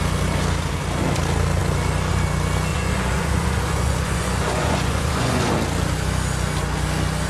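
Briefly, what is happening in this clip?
Vermeer SC252 stump grinder running steadily, its spinning cutter wheel grinding a tree stump down below ground level and throwing out wood chips and soil: a constant engine drone under a rough grinding noise that swells at times as the teeth bite.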